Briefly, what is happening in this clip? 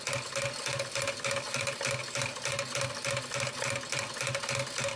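Wilesco D145 toy steam engine running with its belt-driven workshop models, a fast, steady chuffing and whirring.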